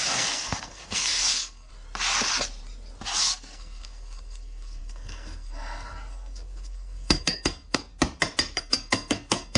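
Loose moulding sand swept off the bench with a hand brush in about four strokes, then a metal rod rapping rapidly on the moulding box, about seven sharp metallic taps a second with a light ring, to loosen the mould before its halves are parted.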